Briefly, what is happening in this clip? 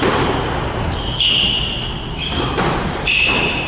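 Squash rally.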